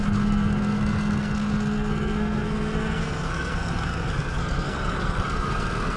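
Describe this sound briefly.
Grumman F8F Bearcat's Pratt & Whitney R-2800 eighteen-cylinder radial engine being started, heard from the cockpit: a faint whine as it is cranked.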